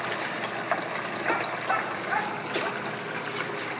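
Water trickling steadily down a mini sluice as gold concentrates are washed through it, faint.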